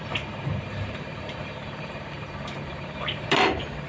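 Kitchen background with a steady low hum and a few faint clicks, then one short, loud clatter about three and a half seconds in.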